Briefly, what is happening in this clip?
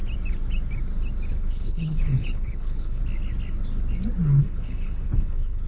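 Several birds singing and chirping over a steady low rumble, opening with a fast run of repeated high chirps.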